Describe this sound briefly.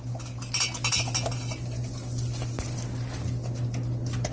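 Jindo puppies scrabbling in their wooden box.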